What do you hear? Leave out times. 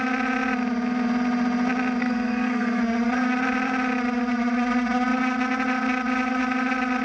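Drone's propellers and motors whining steadily, recorded by the drone's own onboard camera in flight. The pitch dips and rises slightly a few times.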